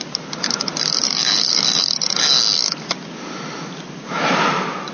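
Spinning reel being cranked to bring in a hooked sunfish: a few ticks that run into a fast, steady whirring with rapid clicks about a second in, stopping abruptly about three seconds in. A brief soft rush follows near the end.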